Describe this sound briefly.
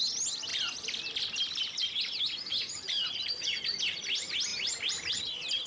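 Several domestic canaries singing at once, their songs overlapping in a dense, continuous stream of rapid trills and chirps.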